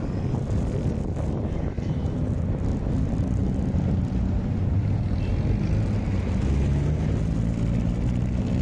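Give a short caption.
Motorcycle engine running under way, with wind rushing over the microphone.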